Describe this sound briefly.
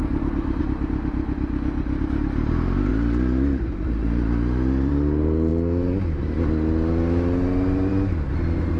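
Kawasaki Z900 inline-four motorcycle engine heard from the rider's seat over wind rush.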